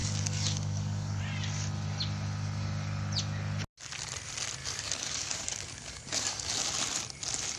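A steady low electric hum, as of a small aquarium air pump running, that cuts off suddenly about three and a half seconds in. Then cloth and plastic sheeting rustle as the black cloth wrapping is handled and pulled off the bucket.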